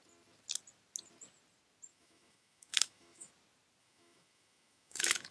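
Eurasian tree sparrow bathing and drinking in a shallow stony bird bath: a few sharp clicks and small splashes, the loudest a little past two and a half seconds in and a longer one near the end, over near silence.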